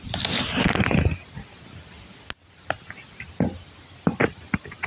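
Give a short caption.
Two kittens play-fighting on a rug.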